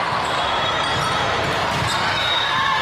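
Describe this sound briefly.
Busy volleyball hall during a rally: the ball being struck, sneakers squeaking on the court and players calling, all over a steady echoing din from the many courts around.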